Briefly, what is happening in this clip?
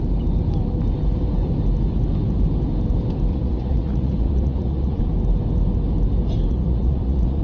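Jet airliner cabin noise in flight: a steady, loud rumble of engines and airflow heard from a window seat, with a faint steady hum running through it.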